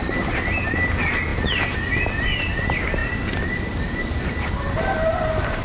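Birds calling in dense woodland, one repeating a short chirp three or four times a second for the first few seconds, with other thin calls above it. Footsteps tap on a stone-paved path.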